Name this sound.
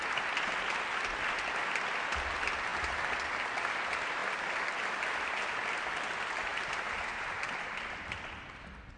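applause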